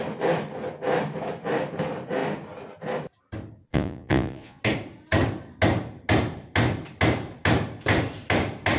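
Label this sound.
hammer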